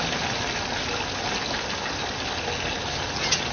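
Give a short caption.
Potato fries deep-frying in hot oil: a steady sizzle.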